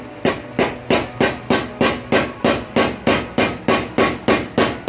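Hammer blows on the end of a power-tool armature shaft: about seventeen sharp, even metallic knocks, roughly three a second, each ringing briefly. They are tapping a bearing onto the new armature's shaft.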